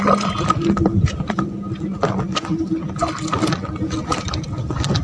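A small hooked mangrove jack splashing at the water's surface and flopping as it is drawn out onto the muddy bank, heard as irregular sharp clicks and ticks with some light water sound.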